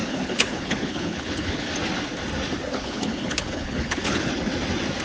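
Dog sled runners rumbling and scraping over a packed-snow trail, a steady noise broken by scattered sharp clicks.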